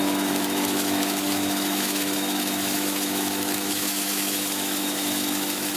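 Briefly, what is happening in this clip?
Shark Powered Lift Away NV681UKT bagless upright vacuum running at full suction with its motorised floor head, sucking up rice and couscous from a carpet: a steady hum and hiss.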